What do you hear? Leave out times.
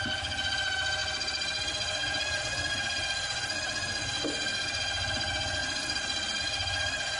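Cordless drill spinning a 2-inch medium Drillbrush scrub brush against a stainless steel frying pan coated with gritty cleaning compound.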